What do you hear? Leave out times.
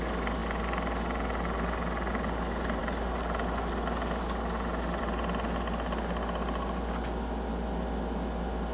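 HO-scale model train running along the layout track: a steady electric motor and wheel hum.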